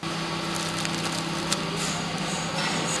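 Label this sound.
spray gun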